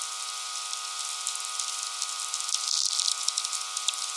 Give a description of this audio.
Just after the sunset. The sky is still red, the winter is here or there, I stand with VLF receiver and listen to sferics, tweeks...